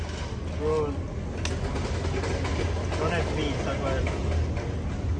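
Steady low hum of outdoor city background noise, with faint distant voices now and then.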